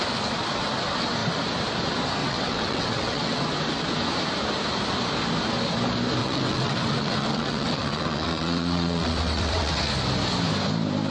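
Steady road-traffic noise with a vehicle engine passing, its pitch rising slowly over several seconds, and a louder engine sound near the end.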